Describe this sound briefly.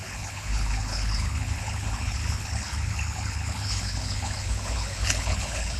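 Shallow rocky stream trickling steadily, under a low rumble on the microphone.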